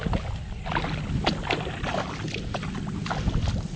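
Hooked speckled trout thrashing and splashing at the surface beside a kayak as it is brought to the landing net: a run of short, sharp splashes over a steady low rumble.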